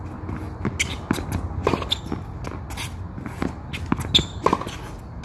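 Tennis racket striking the ball twice, about three seconds apart, each hit a sharp pop. Between the hits, softer ball bounces and the player's footsteps shuffle on the hard court.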